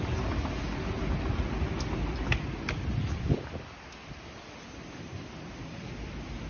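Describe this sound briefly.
Wind buffeting the microphone in low, fluctuating rumbles over steady rain noise, around a running outdoor escalator.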